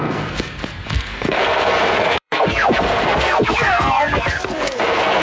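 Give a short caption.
Sustained battle gunfire from a film soundtrack: rapid machine-gun bursts mixed with rifle and pistol shots, loud and dense almost throughout.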